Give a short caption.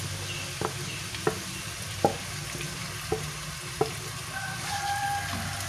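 Raw minced meat sizzling in hot oil in a pot as it is stirred and broken up with a wooden spatula, which knocks sharply against the pot several times.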